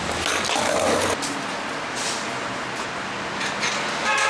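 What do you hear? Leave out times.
Skateboard wheels rolling over street pavement.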